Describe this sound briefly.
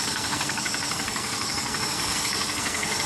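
T380 quadcopter's electric motors and propellers whining and buzzing steadily in flight.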